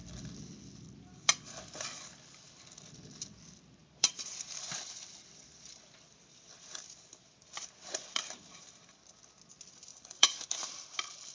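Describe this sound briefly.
Steel spoon stirring puffed rice and chopped fruit in a stainless-steel bowl: a dry rustle of the puffed rice, broken by irregular sharp clinks of the spoon against the bowl.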